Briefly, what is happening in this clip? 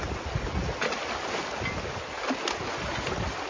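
Water rushing steadily through a breach in a beaver dam.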